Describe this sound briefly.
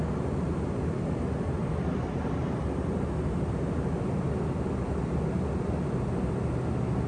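Steady interior noise of an Embraer ERJ145 regional jet in cruise: the low drone of its Rolls-Royce AE 3007 turbofans mixed with the rush of air past the fuselage, heard from inside the aircraft.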